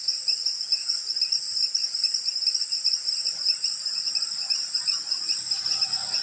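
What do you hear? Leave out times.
Steady high-pitched chorus of insects trilling, with a rapid pulsing.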